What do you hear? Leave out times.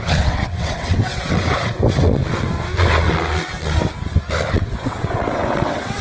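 SAB Goblin 570 electric RC helicopter with a KDE 600XF-530 brushless motor flying hard 3D aerobatics: rotor blades swishing and the motor whining, the pitch gliding up and down with the manoeuvres.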